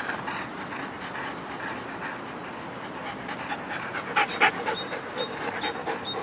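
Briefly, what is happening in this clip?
Dogs panting after rough play, a boxer among them.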